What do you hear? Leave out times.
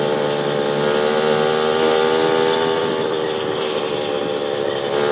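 Kawasaki Ninja motorcycle engine running at a steady cruising speed, heard from the rider's seat, its pitch dipping and rising slightly with small throttle changes, over a hiss of wind and road noise.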